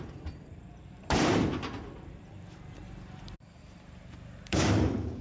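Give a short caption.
Repeated heavy blows of a metal tool on the rusted steel cargo bed of an old Daewoo truck being knocked apart for restoration.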